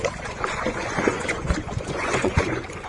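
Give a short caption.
Sea water sloshing and slapping against a small boat's hull in choppy water, in irregular swells with occasional knocks.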